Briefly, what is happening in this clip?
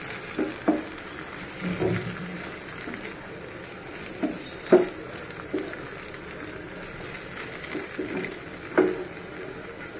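Pieces of cow brain frying in oil in a pan with a gentle, steady sizzle, stirred with a wooden slotted spatula.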